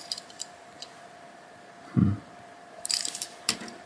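Die-cast toy cars handled in the fingers: small metal and plastic clicks and rattles, in a short cluster at the start and again about three seconds in.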